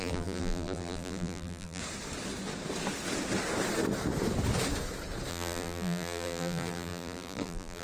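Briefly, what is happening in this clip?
Plastic wrapping, bubble wrap and cardboard rustling and crinkling as things are pulled about in a dumpster, with wind gusting over the microphone.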